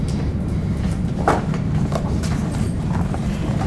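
A hardcover picture book being handled and its pages turned: a few light ticks and a soft rustle about one and a half seconds in, over a steady low room hum.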